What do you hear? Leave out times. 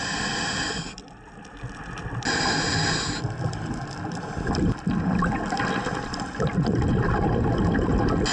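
Scuba diver breathing through a regulator underwater: hissing inhalations alternate with gurgling bursts of exhaled bubbles, in a slow rhythm of a few breaths.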